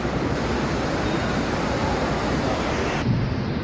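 Steady rushing of floodwater. About three seconds in it changes abruptly to a duller water sound with less hiss.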